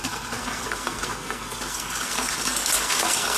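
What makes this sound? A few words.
meat mincer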